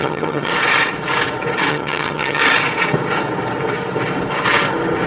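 Felt-tip marker rubbing across a poster board as words are written on it: a quick, irregular series of short strokes.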